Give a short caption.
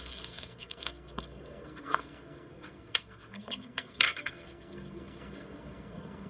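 Hands handling a plastic mobile phone and its packaging: a series of sharp plastic clicks and taps as the phone's back cover is worked off.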